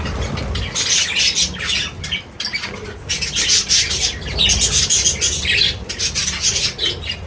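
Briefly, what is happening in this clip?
A flock of budgerigars chattering and chirping continuously, many birds calling over one another.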